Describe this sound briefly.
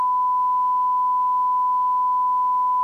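A steady 1 kHz reference test tone, the line-up tone that goes with colour bars, starting a moment in and holding one unchanging pitch.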